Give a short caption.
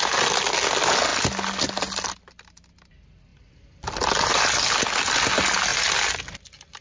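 A car tyre rolling over and crushing a string of objects in turn.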